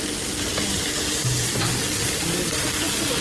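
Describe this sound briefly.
Potato shredded rolls sizzling in oil on a round flat griddle pan, a steady frying hiss.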